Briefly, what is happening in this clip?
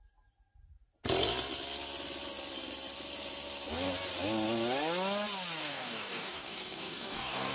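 Electric hand planer running and shaving a wooden beam. The motor pitch sags and recovers as the blades bite.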